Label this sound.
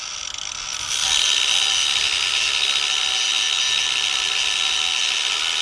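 angle grinder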